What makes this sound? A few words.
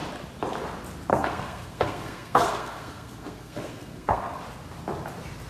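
footsteps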